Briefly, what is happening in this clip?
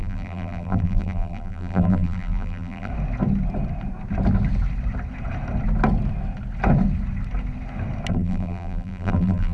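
Rowing shell under way.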